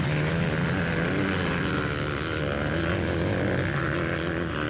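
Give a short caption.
A motor vehicle engine running continuously, with its pitch wavering up and down.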